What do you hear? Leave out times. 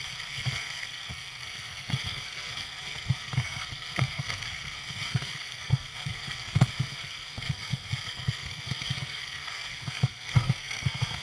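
Wind buffeting the camera microphone in blowing snow.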